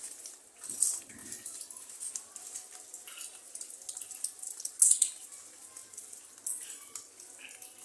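Irregular scuffs and splashy footsteps on a wet lane, mixed with cloth rustling close to the microphone, the loudest about five seconds in.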